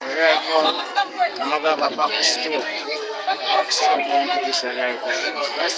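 Speech: a man talking continuously, with chattering voices.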